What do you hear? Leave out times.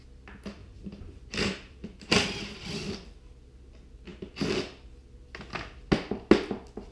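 Cordless screwdriver running in short bursts, backing screws out of a small Yardworks generator's plastic side cover, with clicks and clatter of screws and the plastic panel being handled between bursts.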